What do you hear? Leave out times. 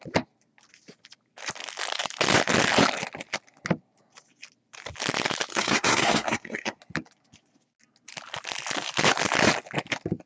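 Foil wrappers of 2016 Contenders football card packs being torn open and crinkled, one pack after another.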